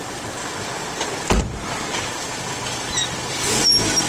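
Car door slamming shut once, a sharp loud bang about one and a half seconds in; a few more knocks and rustles follow near the end.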